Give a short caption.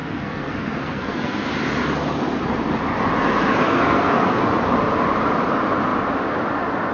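A car passing by.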